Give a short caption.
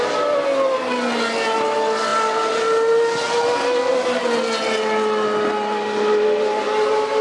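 Several GP2 race cars' Mecachrome V8 engines at high revs on a racing lap, their overlapping engine notes rising and falling in pitch as the cars accelerate, shift gear and pass. Loud.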